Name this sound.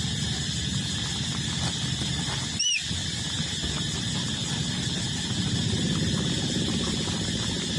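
puppy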